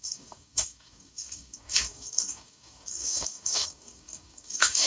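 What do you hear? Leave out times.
Close-miked mouth sounds of a person eating by hand, chewing mouthfuls of pineapple, rice and smoked fish: many short wet clicks and smacks.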